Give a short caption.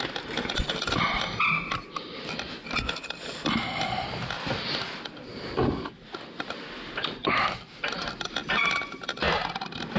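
Irregular metallic clinks, knocks and rustling of hands and tools working on a car's underside.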